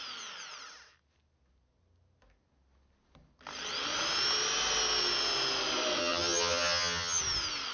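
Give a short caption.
Power drill boring pilot holes into stacked OSB boards.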